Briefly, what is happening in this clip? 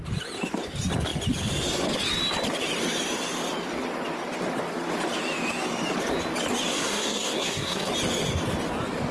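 Radio-controlled monster trucks racing over a dirt track, their motors and gears whining, with a rising and falling high whine over a steady rush of tyre and drivetrain noise.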